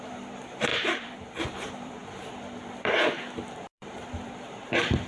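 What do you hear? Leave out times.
Kitchen knife cutting tomatoes on a cutting board.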